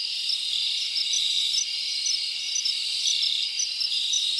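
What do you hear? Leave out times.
A chorus of crickets.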